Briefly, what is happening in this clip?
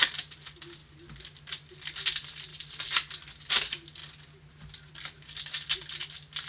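Foil trading-card pack wrappers crinkling and tearing in gloved hands as packs are ripped open, in irregular short crackly bursts.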